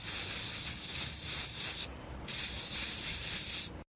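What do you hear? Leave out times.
Airbrush spraying paint.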